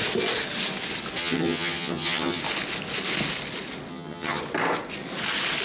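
Thin plastic bag crinkling as a boxed bottle inside it is handled, with several knocks of the box against a wooden table, the loudest about four and a half seconds in.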